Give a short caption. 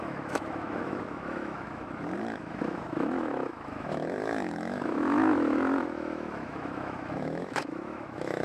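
Off-road motorcycle engine running at varying revs.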